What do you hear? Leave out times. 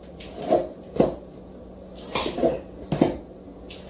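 A metal spoon stirring thick fruit cake batter by hand in a stainless steel mixing bowl.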